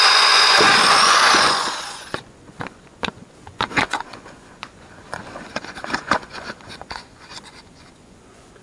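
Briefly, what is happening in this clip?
Electric drill boring a hole through an aluminum plate.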